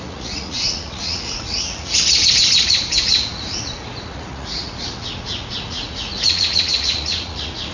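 House sparrows chirping over and over, with two louder bursts of fast chatter, about two seconds in and again later on.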